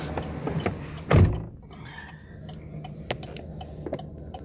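A pickup truck's door shut with a heavy thunk about one and a half seconds in, after which the outside background noise is muffled. Faint, evenly spaced ticking inside the cab follows, about three ticks a second.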